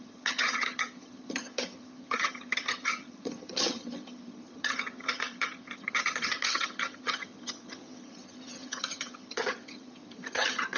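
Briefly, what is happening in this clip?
Irregular clicks and light clattering of plastic parts as short bolts are pushed into 3D-printed ammo clips and the clips are slid into a 3D-printed mini-bow magazine. A faint steady hum sits underneath.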